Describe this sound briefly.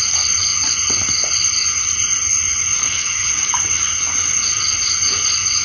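Night chorus of insects and frogs: a steady high-pitched insect trill.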